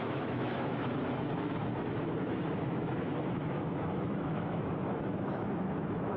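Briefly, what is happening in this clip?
Jet noise of nine BAE Hawk T1 jet trainers and a CF-18 Hornet fighter passing overhead together in formation.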